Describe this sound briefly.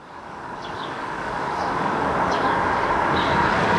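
Outdoor ambience fading in and growing louder.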